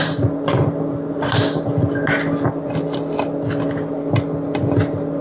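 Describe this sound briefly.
Kitchen knife cutting a red bell pepper on a wooden cutting board.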